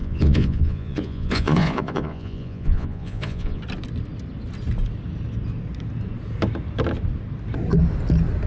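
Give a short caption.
Scattered knocks and thumps on a bass boat's deck as an angler shifts his feet and handles a landing net while landing a fish.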